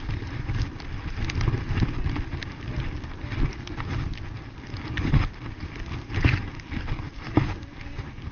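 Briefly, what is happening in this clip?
Skis sliding over snow, a continuous scraping hiss with low wind rumble on the microphone, broken by several sharp knocks from bumps in the run.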